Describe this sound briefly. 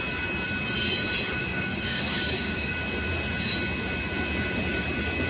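Freight cars of a manifest train rolling through a road crossing.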